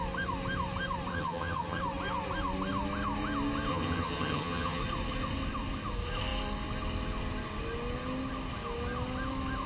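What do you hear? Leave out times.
Police car siren on a fast yelp cycle, running over the steady sound of motorcycle engines at speed.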